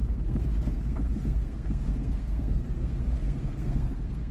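Car driving on an unpaved dirt road, heard from inside the cabin: a steady low rumble of engine and tyres, with small knocks and rattles from the rough surface.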